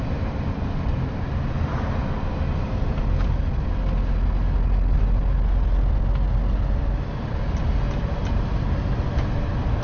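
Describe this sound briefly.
MAN TGX 440 truck's inline-six diesel engine running steadily under way, with tyre and road noise, heard from inside the cab. A low rumble dominates.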